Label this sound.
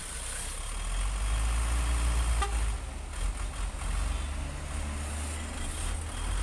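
truck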